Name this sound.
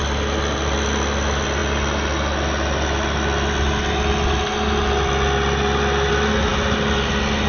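tractor engine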